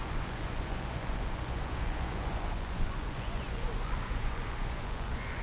High Altitude Ambience (mixed sample)
Recorded at Cirsten rock, National Park Germany. This is an edited sample of the recording. Namely, I removed a noisy part and united two different parts of the recording. It's interesting at some point how the wind flows gently and playfully at this magnificent high altitude spot.